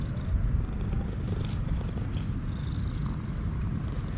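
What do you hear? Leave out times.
Orange tabby cat purring steadily while being stroked.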